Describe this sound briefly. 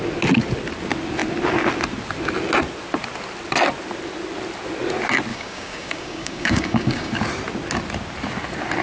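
Gorilla duct tape being pulled off the roll and wrapped around two black polyethylene hoses: scattered short rips and crinkles with small handling clicks.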